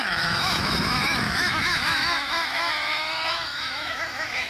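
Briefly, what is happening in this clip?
Small two-stroke nitro engines of two HPI Trophy Truggy RC trucks running at high revs, their whine rising and falling as the throttle is worked. The sound fades as the trucks pull away around the track.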